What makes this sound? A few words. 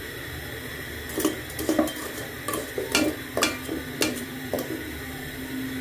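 spoon and pot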